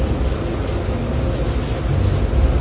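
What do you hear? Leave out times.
Washing up by hand at a kitchen sink: a sponge rubbing over a metal roasting tray, with scattered knocks of dishes and the tray against the sink.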